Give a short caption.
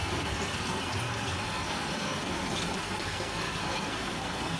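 7¼-inch gauge miniature railway train running along the track: a steady rumbling run with scattered small clicks from the wheels on the rails, and a low hum that comes and goes.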